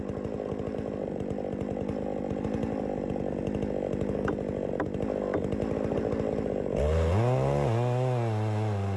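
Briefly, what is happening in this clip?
Holzfforma G660 two-stroke chainsaw running at full throttle in a chainsaw mill, ripping a slab from a red oak log.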